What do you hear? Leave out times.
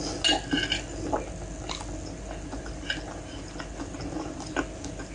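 Close-up mouth sounds of someone chewing a mouthful of shredded salad.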